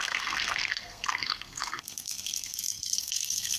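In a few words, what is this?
pouring liquid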